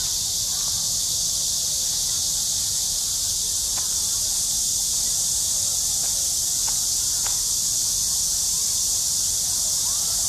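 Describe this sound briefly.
Steady high-pitched chorus of insects chirring without a break, over a low rumble, with faint distant voices.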